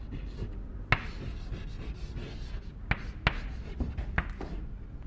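Chalk writing on a chalkboard: soft scraping strokes broken by a few sharp taps as the chalk hits the board.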